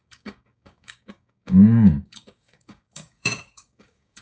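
Close-miked chewing of stir-fried kimchi, with many small wet mouth clicks. A hummed "mmm" of approval about two seconds in, rising then falling in pitch, and a sharp click about three and a half seconds in.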